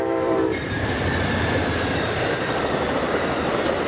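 A train horn chord ending under a second in, then an Amtrak passenger train of bilevel cars rushing past at speed, its wheels running loudly over the rails.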